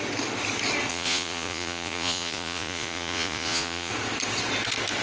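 A spoon clicking and scraping in a bowl of Frito chili pie with shredded cheese, in scattered light ticks, over a steady low hum.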